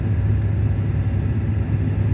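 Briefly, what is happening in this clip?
Steady low drone of a Bombardier Q400 turboprop's propellers and engines heard inside the cabin: a constant hum near 100 Hz with fainter engine tones above it and a rumble underneath.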